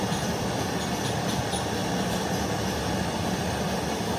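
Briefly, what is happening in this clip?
Gas blowtorch flame burning with a steady rushing noise.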